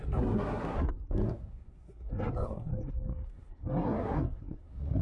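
Rushing wind buffeting the microphone on a Slingshot reverse-bungee ride capsule as it swings and bounces, coming in repeated loud surges about a second apart.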